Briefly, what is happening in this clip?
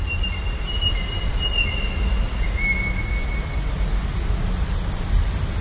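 Morning birdsong ambience fading in: long drawn-out whistled bird calls.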